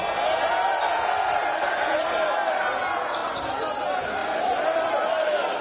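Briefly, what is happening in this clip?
Live game sound of indoor basketball: the ball bouncing on the hardwood court amid players' calls and spectators' voices echoing in the hall.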